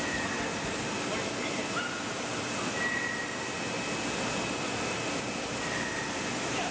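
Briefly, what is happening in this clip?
Steady running noise from a Mazak Megaturn vertical turning lathe.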